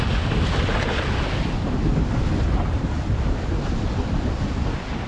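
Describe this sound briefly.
Wind buffeting the microphone over water rushing and splashing along the hull of a small wooden canoe yawl under sail in choppy water.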